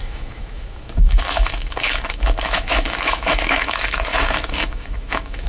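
A foil trading-card pack being torn open and its wrapper crinkled in the hands: a run of crackling rustles starting about half a second in, loudest a little past halfway.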